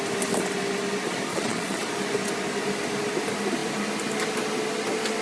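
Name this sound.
room hum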